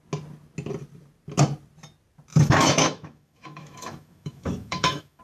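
Old bearings being pressed out of a Snapper rear-engine rider's steel chain case with a hand-lever drill press: a string of short metal clanks and knocks as the quill comes down on the bearing, the loudest about two and a half seconds in. Near the end the case and the pressed-out bearing clatter as they are lifted off the support.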